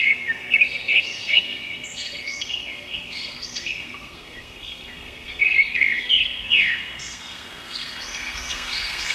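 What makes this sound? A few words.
bird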